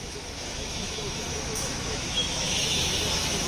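Street ambience: a continuous traffic rumble with indistinct voices in the background, growing a little louder about a second in.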